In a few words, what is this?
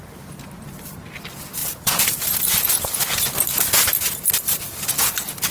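dog paws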